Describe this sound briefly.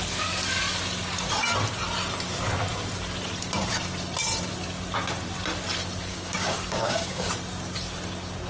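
Steel spoon stirring chicken-and-potato masala in a metal pot, with sharp clicks and scrapes of the spoon against the pot, while the masala sizzles in the pan.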